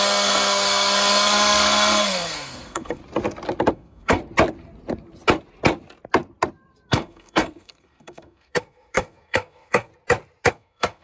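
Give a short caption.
A two-stroke chainsaw revs up and runs at high speed cutting through a wooden panel.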